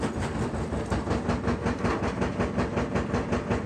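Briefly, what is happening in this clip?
Vibrating grizzly feeder running under a load of boulders: a loud, steady mechanical rattle and rumble with a rapid, even pulse from the feeder's shaking deck and the rocks knocking on the steel.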